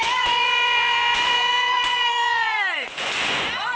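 Diwali fireworks fountain giving off a loud steady whistle that drops steeply in pitch and dies about three seconds in, then starts again near the end.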